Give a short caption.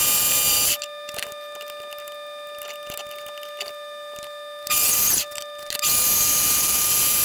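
Mini lathe running while turning a mild steel bar: a steady motor whine with a high hiss.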